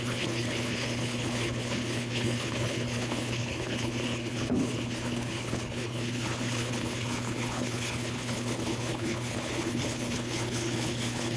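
Liquid nitrogen boiling gently in a metal pan around a glass beaker, a faint steady hiss over a low steady hum, with one short knock about four and a half seconds in.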